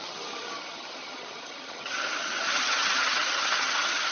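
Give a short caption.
A jet of water sprays across an oriental rug lying in a wash tray over a vacuum grate.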